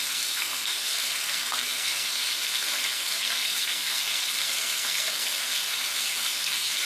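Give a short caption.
Two whole sarpunti fish shallow-frying in hot oil in a pan: a steady high sizzle with fine crackling throughout.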